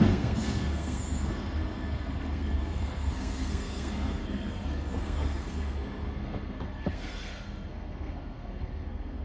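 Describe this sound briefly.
Freight train rolling past: a steady low engine hum under the rumble of wagons on the rails, with high-pitched wheel squeal, slowly fading as the train moves away.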